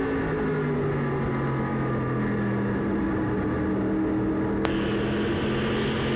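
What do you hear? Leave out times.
Modified race car's engine heard from inside the cockpit, running steadily under the driver.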